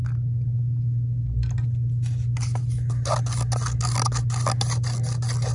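A wooden popsicle stick stirring a thin acrylic paint-and-water wash in a thin plastic cup, scraping and clicking against the cup wall in a quick, uneven run from about one and a half seconds in. A steady low hum lies underneath.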